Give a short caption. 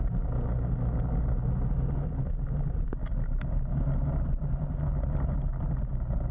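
Harley-Davidson MT350's single-cylinder four-stroke engine running as the motorcycle rides a wet, muddy trail, its note stepping up and down with the throttle, with scattered short knocks.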